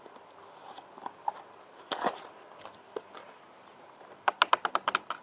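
A cat's claws and paws on plastic wheelie bins and a cardboard box: faint scattered clicks and a rustle, then a quick run of about eight sharp clicks near the end.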